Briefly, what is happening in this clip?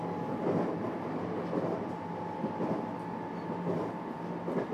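Running sound inside a JR West 321-series electric train's motor car: the traction motors' whine climbs slowly in pitch as the train gathers speed. The wheels knock over rail joints again and again.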